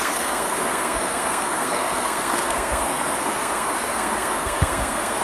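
Steady rush of a shallow river flowing over stones, with a short click right at the start and two low thumps, about two and a half and four and a half seconds in.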